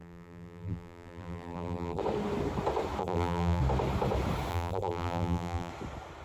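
Northern Class 195 diesel multiple unit passing close by and running away. It is heard as a rising then fading rumble, with a quick run of wheel clicks over the rail joints as it goes by.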